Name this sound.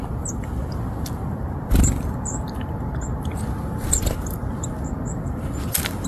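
wind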